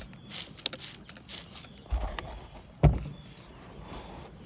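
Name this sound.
scrub brush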